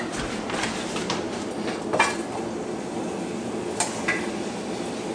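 Light kitchen clatter as sliced bell pepper is tipped from a cutting board into a frying pan: a few scattered clicks and knocks of board, knife and pan over a steady faint hiss.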